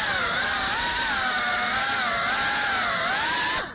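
FPV quadcopter's electric motors and propellers whining loudly, the pitch wavering up and down with the throttle. Near the end the whine falls in pitch and dies away as the motors spool down.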